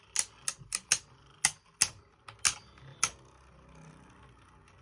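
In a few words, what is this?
spinning top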